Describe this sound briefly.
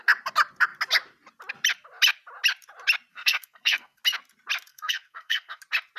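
Chukar partridge calling.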